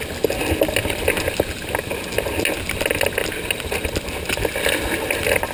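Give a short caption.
Kayak paddling.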